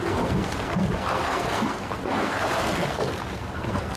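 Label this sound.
water splashing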